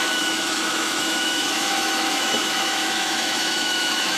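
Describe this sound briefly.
Xiaomi Robot Vacuum S10 running steadily on a hardwood parquet floor: an even whir from its suction fan and spinning brushes with a steady whine over it, and a few faint clicks now and then.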